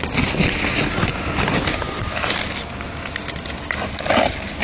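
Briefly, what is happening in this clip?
A woven plastic sack and a plastic bag crinkling and rustling in scattered, irregular crackles as they are handled, with the rescued cobra inside.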